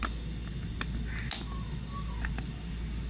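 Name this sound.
metal parts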